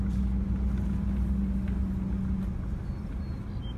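A car's engine running with a steady low hum, which eases off a little about two and a half seconds in.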